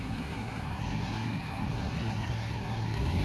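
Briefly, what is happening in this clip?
Diesel engines of two tractors, a Massey Ferguson 7250 and a Mahindra, running while they pull against each other on a rope at full force.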